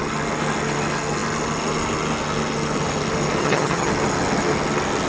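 Electric Harken sheet winch running, a steady motor hum as it hauls in the code zero sheet to unfurl and power up the sail. The hum comes on just after the start and holds an even pitch.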